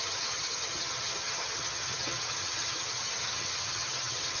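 Pieces of meat frying in hot oil in a metal pot, giving a steady sizzle.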